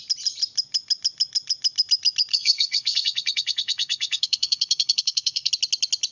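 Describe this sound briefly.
Lovebird's long chattering trill, the prized ngekek panjang of a fighter lovebird.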